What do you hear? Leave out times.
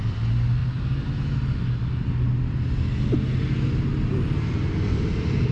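An engine running steadily at idle, a low, even hum that swells slightly a few times.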